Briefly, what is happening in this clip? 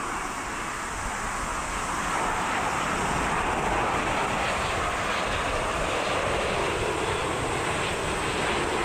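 Jet engines of a Boeing 787-8 Dreamliner on its landing approach.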